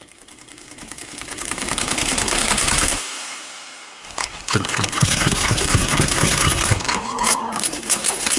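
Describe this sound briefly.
Industrial sewing machine stitching: a rapid, even patter that builds louder and stops abruptly. After a short lull it runs again, with sharp mechanical clicks and snaps over its running.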